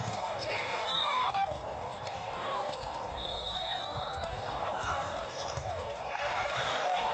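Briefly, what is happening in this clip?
Volleyballs being hit and bouncing on an indoor court in a large reverberant hall, with players' shouts and background voices from around the courts.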